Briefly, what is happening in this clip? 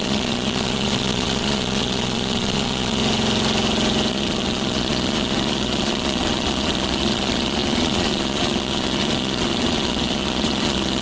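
Yak-3 warbird's piston engine heard from inside the cockpit, running steadily at high power in flight, a constant drone with a rushing hiss over it.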